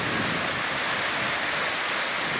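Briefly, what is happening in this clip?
Fast mountain river rapids rushing: loud, steady white-water noise.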